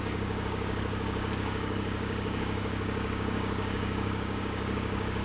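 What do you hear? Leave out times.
An engine running steadily at idle, an even low hum that holds its pitch.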